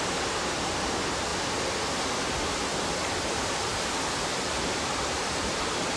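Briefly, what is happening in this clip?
Waterfall: falling water rushing steadily and evenly.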